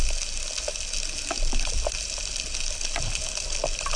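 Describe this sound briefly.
Underwater sound picked up by a submerged camera.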